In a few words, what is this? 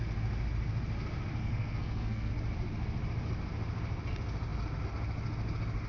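diesel locomotive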